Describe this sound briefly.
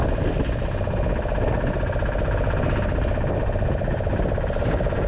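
Small fishing boat's engine running steadily, a constant hum that does not change pitch.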